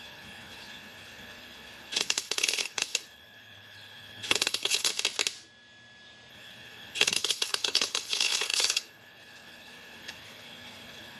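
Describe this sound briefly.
Wire-feed (MIG) welder laying short bursts of welds to fill pinholes and tears in a rusted fender well, each pull of the trigger giving a crackling, sizzling arc.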